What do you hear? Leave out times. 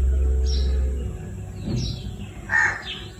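A crow cawing.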